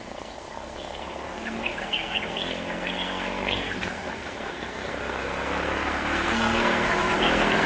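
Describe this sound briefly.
Outdoor ambience with birds chirping and a few sharp clicks.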